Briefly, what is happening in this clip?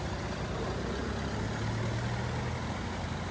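A motor vehicle's engine idling steadily, with street noise.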